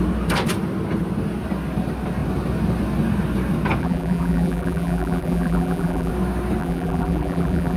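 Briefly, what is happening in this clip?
JCB 3DX backhoe loader's diesel engine running steadily under load while the backhoe digs a trench and dumps soil into a trailer.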